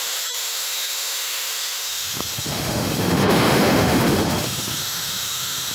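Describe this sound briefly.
Electric drill fitted with a paint-mixer paddle, running steadily with a constant whine as it churns a pot of thick haleem: the ghotna step that blends the cooked wheat, lentils and meat into a smooth, stringy paste.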